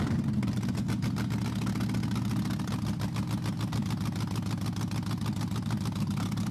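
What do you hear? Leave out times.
Weiand-supercharged 327 Chevrolet small-block V8 of a 1962 dragster running.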